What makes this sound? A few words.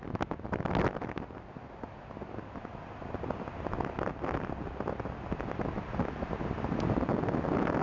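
wind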